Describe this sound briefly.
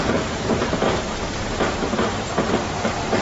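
Soft rain: many irregular drops tapping and dripping close by, over a faint steady hiss of rainfall.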